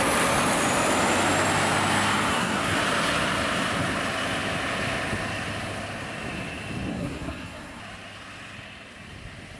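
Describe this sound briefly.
Diesel sugar cane locomotive hauling full cane bins passes close by.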